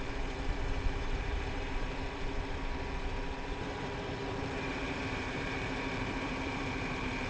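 Ford F-150's 4.9-litre (300 cu in) straight-six idling steadily, warming up after being started on a freshly replaced head gasket. A thin steady high whine joins in about four and a half seconds in.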